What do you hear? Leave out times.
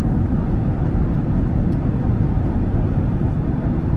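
Steady cabin noise of a Boeing 767-300ER airliner at cruise: an unbroken low rush of engine and airflow noise.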